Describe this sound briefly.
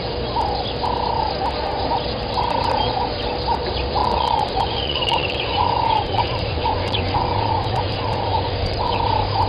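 Wildlife calls at a waterhole.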